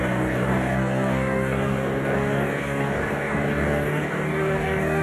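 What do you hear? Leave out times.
A vehicle engine running steadily while driving, a low hum whose pitch drifts slightly up and down.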